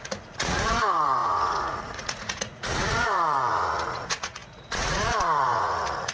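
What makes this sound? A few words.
impact wrench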